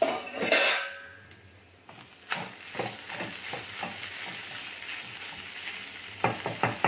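A steel plate lid clanks and rings briefly in the first second. Then a wooden spatula stirs and scrapes tadka rice in a steel kadhai over a steady sizzle, with a quick run of scraping strokes near the end.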